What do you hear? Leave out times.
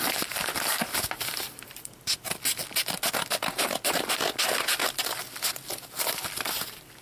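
Bubble wrap and clear plastic packaging crinkling and rustling as hands unwrap it, in irregular bursts.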